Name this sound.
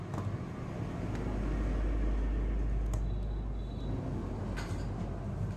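background rumble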